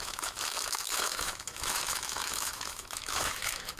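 Thin clear plastic bag crinkling in several irregular bursts as a remote control is pulled out of it.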